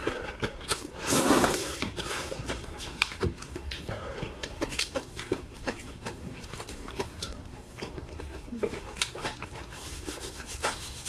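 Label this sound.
noodle slurping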